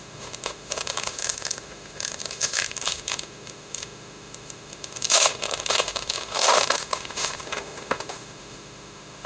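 Foil wrapper of a Donruss Optic basketball card pack crinkling and tearing as it is ripped open by hand. It comes as a run of crackles, with the loudest rips about five and a half and six and a half seconds in.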